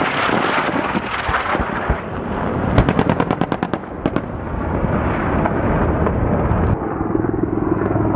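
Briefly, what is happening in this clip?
Rapid automatic weapon fire and the blasts of rounds striking the target, over a continuous heavy rumble.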